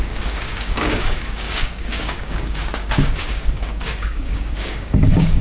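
Irregular rustling of thin paper pages with a few soft knocks, a Bible being leafed through to find a passage.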